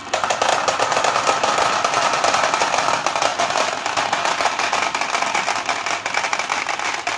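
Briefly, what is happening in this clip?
Dozens of glass marbles rolling and clattering down two scalloped wooden tracks and dropping into a plastic toy dump truck's bed.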